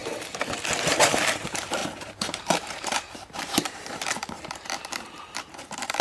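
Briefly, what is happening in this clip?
A LEGO set's cardboard box being opened by hand: the cardboard tearing, crinkling and scraping in an irregular run of crackles and rustles.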